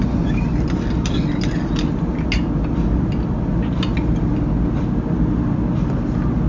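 Metal spoon stirring a matcha latte in a ceramic bowl, clinking against the bowl several times over a steady low hum.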